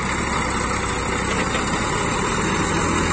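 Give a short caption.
Massey Ferguson 241 tractor's three-cylinder diesel engine running steadily under load as the tractor works out of deep paddy-field mud.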